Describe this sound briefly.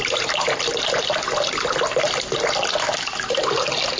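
A small submersible fountain pump sends a column of water up that splashes back into a basin of water.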